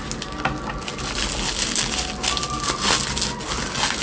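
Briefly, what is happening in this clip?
Bubble wrap and plastic packaging crinkling and rustling in irregular bursts as it is handled and pulled apart.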